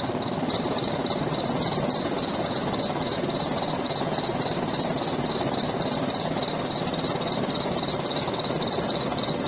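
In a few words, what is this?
aircraft engine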